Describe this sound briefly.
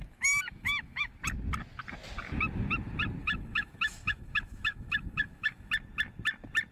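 White-tailed eagles calling while mating on the nest.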